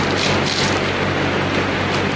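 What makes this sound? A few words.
piping bag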